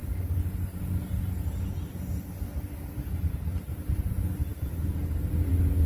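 Steady low hum inside a van's cabin, with a few faint even tones over it and no other events.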